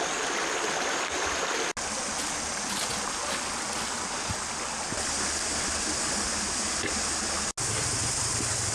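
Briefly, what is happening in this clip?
Shallow stream running and trickling over rocks, with water sloshing around hands in a clay pot. Later the water sound gives way to a steady high insect drone.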